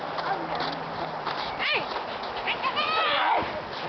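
A young child's high-pitched vocal squeals: a short rising-and-falling squeal about two seconds in, then a longer, louder burst of squealing near the end.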